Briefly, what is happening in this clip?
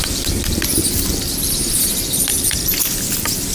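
Mostly quiet, with scattered sharp clicks and crackles from a bamboo pole being pushed and worked into a grassy, marshy bank.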